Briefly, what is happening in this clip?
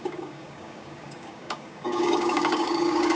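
Makita SJ401 scroll saw cutting a wooden board, its blade running up and down with a fast buzzing chatter.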